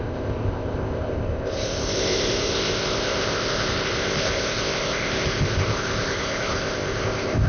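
Meat juices poured from a glass baking dish into a hot frying pan of flour and fat, sizzling with a steady hiss that starts suddenly about two seconds in.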